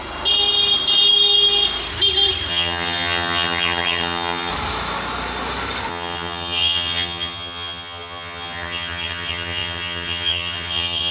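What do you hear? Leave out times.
Busy street traffic with a steady low rumble, broken by several vehicle horn toots.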